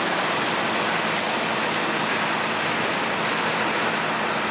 Recording at the corner of Crescent St and Saint-Catherine St. At this hour there would be a larger number of commuters heading in different directions to get to work or head to school. Yet, we hear little amounts of vehicles and pedestrians on their morning journey due to many of the workplace establishments being shut down during lockdown. We hear only a few instances of what is left of morning routines for Downtown Montreal.
Québec, Canada